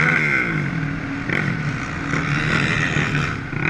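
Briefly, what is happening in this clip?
Off-road vehicle engine running hard close to the microphone, its pitch rising and falling with the throttle over the bumps. Several sharp thumps from the machine hitting the ruts, with gusts of wind on the microphone.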